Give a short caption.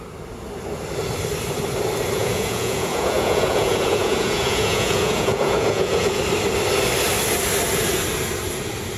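Stuttgart S-Bahn electric multiple unit pulling away.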